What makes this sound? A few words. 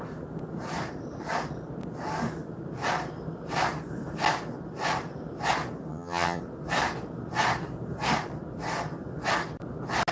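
hand patting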